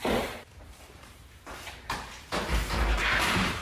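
A house door being opened: a sharp click about a quarter second in, then handling noise and a low rumble that build through the second half.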